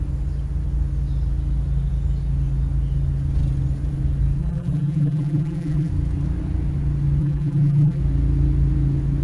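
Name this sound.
motor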